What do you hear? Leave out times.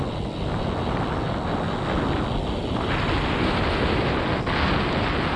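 Heavy wind buffeting on a GoPro's microphone, with tyre rumble, as a road bike coasts fast downhill on a concrete road.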